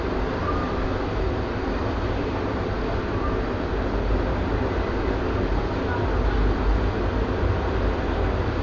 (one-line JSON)
{"title": "R. Ipanema - Mooca, São Paulo - SP, Brasil - INTERNA CASA - CAPTAÇÃO APS UAM 2019", "date": "2019-05-01 15:00:00", "description": "Captação de áudio interna para cena. Trabalho APS - Disciplina Captação e edição de áudio 2019/1", "latitude": "-23.55", "longitude": "-46.61", "altitude": "740", "timezone": "America/Sao_Paulo"}